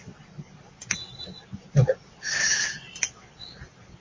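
A few faint computer mouse clicks, spread out, with a short hiss about two and a half seconds in.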